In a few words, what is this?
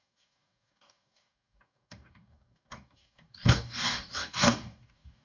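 cordless drill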